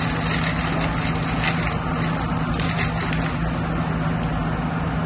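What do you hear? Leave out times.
A steady low mechanical hum at an even level, with a few faint light clicks and rustles over it.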